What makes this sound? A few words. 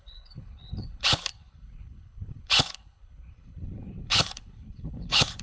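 airsoft gun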